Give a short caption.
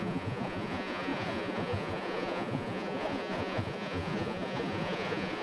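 Railway coaches rolling past close by: a steady rumble and rush of wheels on the rails.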